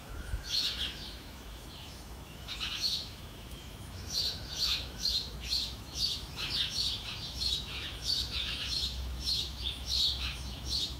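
Small birds chirping outdoors: short high chirps in quick runs, repeating throughout, over a faint steady low hum.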